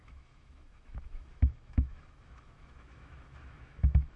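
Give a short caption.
A Honda CR500 two-stroke single-cylinder dirt bike ridden down a rough dirt trail, heard through a helmet-mounted camera: wind rumble on the microphone with many dull thumps from the bumps.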